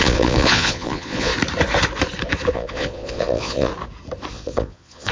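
Clear plastic binder pouch rustling and crinkling, with many small clicks and taps, as paper banknotes are slid into it.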